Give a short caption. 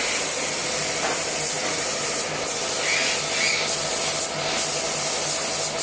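A power tool worked over wooden benches, running steadily: a continuous hiss over a low hum.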